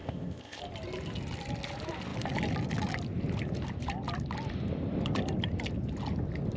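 Liquid being poured from one stainless steel camping pot into another, trickling and splashing, over wind rumbling on the microphone. A few light ticks come near the end.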